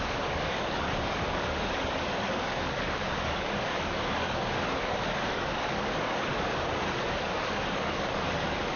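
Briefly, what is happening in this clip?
Water released through the opened spillway of the Imatra hydroelectric dam, rushing down the concrete chute into the Vuoksi rapids with a loud, steady roar.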